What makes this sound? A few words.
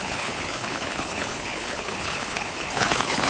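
rain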